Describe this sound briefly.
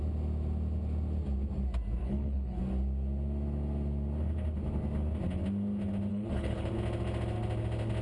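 Rally car engine heard from inside the cabin.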